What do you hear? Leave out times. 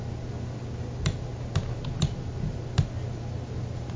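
Irregular, scattered clicks of a computer mouse and keyboard keys, over a faint steady low hum.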